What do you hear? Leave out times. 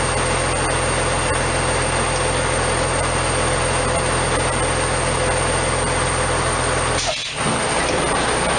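Heavy diesel truck engine idling steadily.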